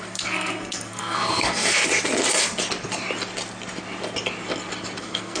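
Close-up eating sounds: a person chewing mouthfuls of shrimp fried rice and soft tofu stew, with a longer drawn-out mouth sound between about one and three seconds in. Small clicks of a metal spoon and ladle against the pans follow.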